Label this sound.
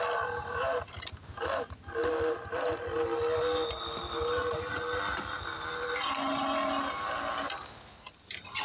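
RC car motor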